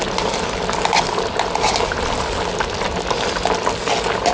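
Stroganoff sauce bubbling in a cast-iron Dutch oven, a steady simmer dotted with small scattered pops and clicks.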